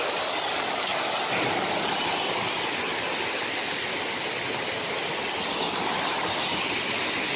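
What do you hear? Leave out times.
Fountain water falling and splashing into its pool.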